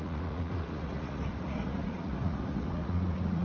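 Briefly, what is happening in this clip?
A Bombardier CR4000 tram sounds its warning horn as it approaches on street track.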